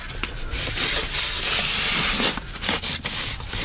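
Foil-faced PIR insulation board (IKO Enertherm) rubbing and scraping as it is pushed down into a tight gap between neighbouring boards and the wall edge: a long hissing scrape about a second in, with a few light knocks.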